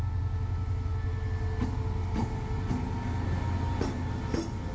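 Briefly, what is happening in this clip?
Diesel locomotive hauling a passenger train out of a station: a deep, steady engine drone grows louder as it comes up and passes.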